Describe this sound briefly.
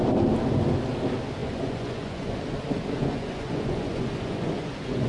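Steady rain hissing.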